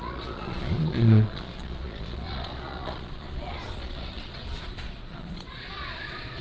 椰油村, Koto island - Small tribes
Small tribes, Traffic Sound, Yang calls
Taitung County, Taiwan, 28 October 2014